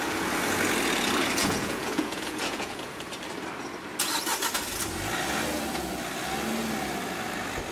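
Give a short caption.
An Opel Zafira minivan taxi drives past close by and pulls away, its engine and tyres running over the street noise.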